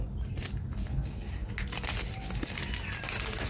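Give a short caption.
Chocolate-bar wrapper being torn open and unwrapped by hand: the plastic outer pack of a Cadbury Dairy Milk Silk Bubbly bar and its crumpled gold foil inner wrap crinkle and tear in irregular crackles.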